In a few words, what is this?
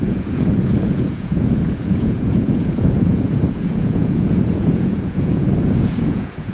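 wind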